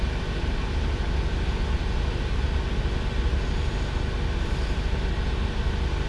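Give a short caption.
Steady low rumble with a constant, unchanging hum, like a running machine or motor.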